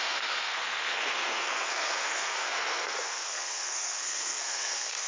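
Steady rushing noise of wind and surf on an open beach, with a few sharp clicks near the end.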